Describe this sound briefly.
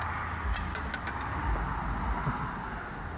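A forged steel bottle opener clinking against a glass bottle and its cap.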